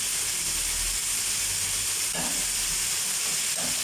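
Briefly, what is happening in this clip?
Sliced liver with peppers and sausage with onion sizzling in frying pans.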